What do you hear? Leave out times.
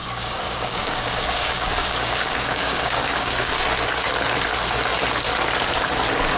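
Battered walleye fillets frying in a pot of very hot oil.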